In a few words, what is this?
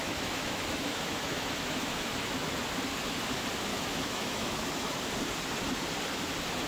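waterfall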